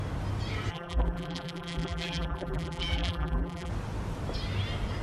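Short, high animal calls, coming in several quick clusters, over a steady low hum.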